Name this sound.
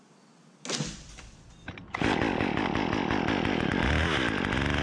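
chainsaw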